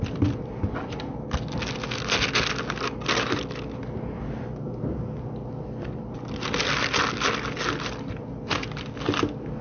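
A sheet of baking paper crinkling under the hands as biscuit dough scraps are folded and patted out on it, in two spells of rustling, with a few light knocks between them.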